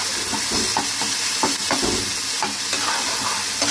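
Tomatoes and spice paste frying in mustard oil in a frying pan give a steady sizzle. A spatula stirring them scrapes and taps against the pan every second or so.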